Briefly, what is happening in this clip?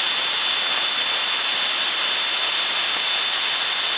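Jeep Cherokee XJ's electric radiator cooling fan running, heard sped up as a loud, steady high hiss with a thin whistle.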